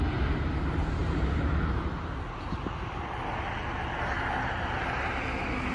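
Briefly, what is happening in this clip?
Jet airliner engines at takeoff power: a steady, loud rumble from a climbing cargo jet.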